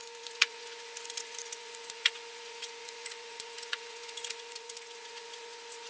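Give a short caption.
Light metallic clicks and clinks of aluminium EZ Tube display-frame tubes being handled and pushed together, many small irregular taps, over a faint steady hum.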